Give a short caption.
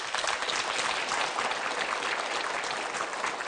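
Studio audience applauding.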